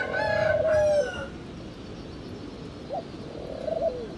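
Fighting cock crowing once, a held call about a second and a half long. Fainter calls follow about three seconds in.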